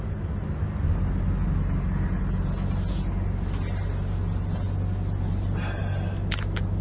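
Steady low engine hum and tyre-on-road noise inside a moving vehicle's cab at cruising speed, with a few short sharp clicks near the end.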